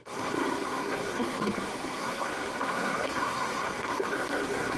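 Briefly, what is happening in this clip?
Underwater pond ambience picked up by a submerged camera: a steady hiss scattered with clicks and pops.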